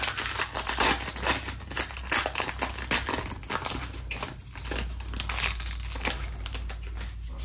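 Foil wrapper of a Panini Contenders football card pack crinkling as it is torn open and the cards are pulled out. The crackling is loudest in the first few seconds and softens toward the end.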